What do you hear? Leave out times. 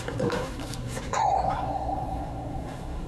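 A few knocks and thumps.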